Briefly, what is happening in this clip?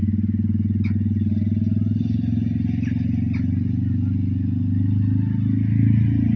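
Quad bike (ATV) engine running as it drives across grass, growing louder as it approaches.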